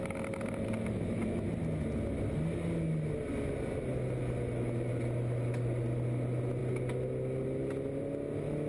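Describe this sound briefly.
Porsche 924 race car's four-cylinder engine heard from inside the cockpit under racing load. The revs climb and drop repeatedly through gear changes and braking.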